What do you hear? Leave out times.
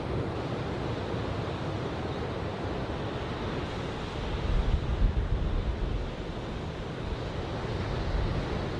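Ocean surf from a typhoon swell breaking steadily, a continuous wash of waves.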